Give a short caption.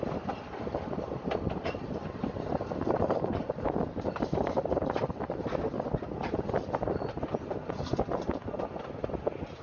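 Narrow gauge steam train heard from an open carriage window: a steady rumble with wheels clicking over the rail.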